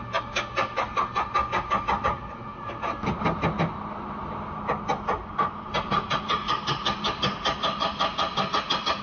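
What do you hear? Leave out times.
Hammer blows on car-body sheet metal.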